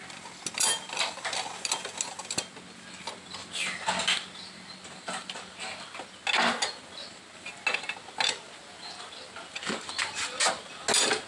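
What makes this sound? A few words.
motorcycle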